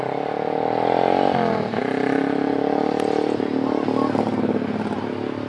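Fuel tanker truck's engine running as it drives past close by; its pitch drops briefly about one and a half seconds in, then climbs again and holds.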